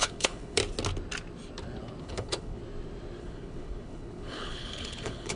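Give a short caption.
A string of mechanical clicks and clacks from a Lasonic TRC-922 boombox being handled: a cable plug pulled out, a cassette loaded into the deck and the transport keys pressed.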